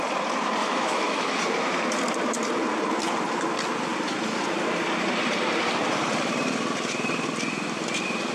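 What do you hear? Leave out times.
Steady hum of road traffic and motorbikes.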